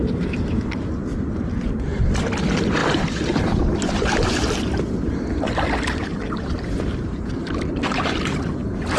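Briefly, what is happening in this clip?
Rustling and scraping handling noise as an angler works a fishing rod and spinning reel, in irregular bursts over a low steady rumble.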